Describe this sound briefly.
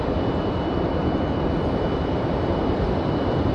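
Steady, even rushing noise of water pouring through a river dam, with a faint, thin, high steady whine over it.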